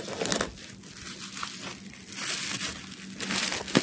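Plastic bubble wrap crinkling and rustling as hands rummage through a packed box and lift out a wrapped figure, with irregular crackles and a sharp click about four seconds in.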